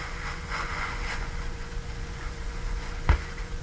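A wad of paper towel rubbing across a whiteboard in soft wiping strokes as a marker drawing is erased, then a single sharp knock a little past three seconds in.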